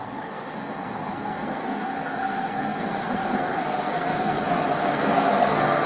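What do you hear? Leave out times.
High-speed electric train running through an underground station, its sound building up.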